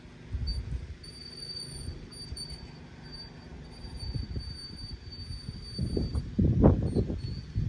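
Wind buffeting the microphone in gusts of low rumbling, one short gust about half a second in and a stronger run of gusts near the end.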